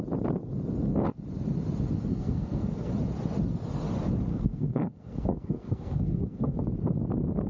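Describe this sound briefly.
Wind buffeting the microphone of a camera on a moving kite buggy.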